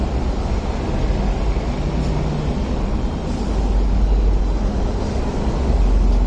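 A steady low rumble of vehicle noise heard from inside a Hong Kong tram standing at a stop. It swells about halfway through and stays louder towards the end.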